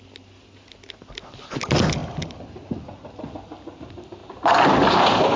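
A urethane bowling ball lands on the lane with a loud thud about two seconds in and rolls down it, then crashes into the pins near the end in a sudden loud clatter lasting about a second.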